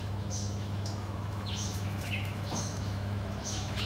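Short, high-pitched chirps repeating about once or twice a second, like a small bird calling, over a steady low hum.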